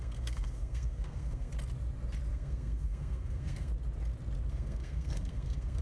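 Car driving on an unpaved dirt road: a steady low rumble of tyres and engine, with scattered light clicks and rattles.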